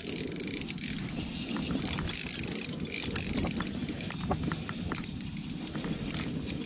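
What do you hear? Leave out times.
Spinning reel being cranked to bring in a crappie, a steady fine clicking and whirring of the reel's gears.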